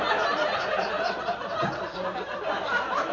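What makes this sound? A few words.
audience laughter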